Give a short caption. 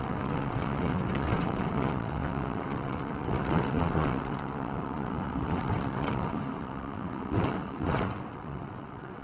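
Hong Kong double-decker electric tram running along street track, heard from on board, with a steady rumble and rattle and road traffic alongside.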